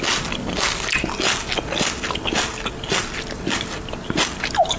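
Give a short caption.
A person biting and chewing crunchy food close to the microphone.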